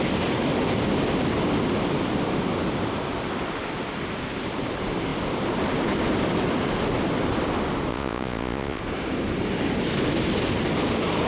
Daren Township, Taitung County - Sound of the waves
Sound of the waves, The weather is very hot
Zoom H2n MS +XY
Taitung County, Daren Township, 台26線, 5 September